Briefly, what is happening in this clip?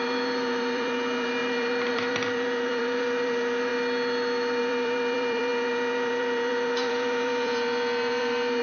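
Router at full speed with a steady high whine, chamfering the edge of an acrylic sheet.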